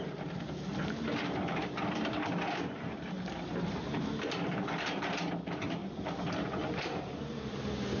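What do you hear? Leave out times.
Caterpillar 320C excavator's diesel engine running steadily under digging load while the toothed bucket scrapes and scoops soil, with frequent irregular clanks and knocks from the bucket and its linkage.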